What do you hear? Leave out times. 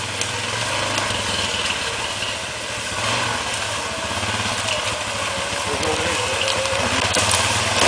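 ATV (quad bike) engine running as the quad comes down the trail, growing steadily louder as it approaches.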